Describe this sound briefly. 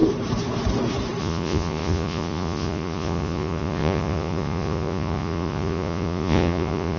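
A steady low mechanical hum, with a few sharp knocks scattered through it.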